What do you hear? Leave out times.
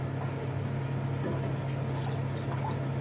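Soaked basmati rice tipped into a steel pot of salted water boiling on a gas stove, with the water bubbling and lightly splashing and a few faint clicks. A steady low hum runs underneath.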